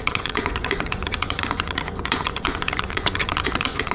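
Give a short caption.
Fast, continuous typing on a custom mechanical keyboard: a QXP case with a brass plate, Novelkeys Cream linear switches lubed with Tribosys 3204 and fitted with switch films, and GMK doubleshot keycaps.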